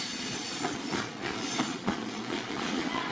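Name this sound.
freight train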